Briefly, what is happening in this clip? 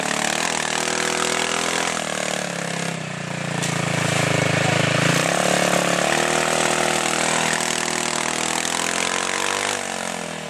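Off-road dune buggy's engine revving under load as it drives through a creek and climbs a bank, its pitch rising and falling.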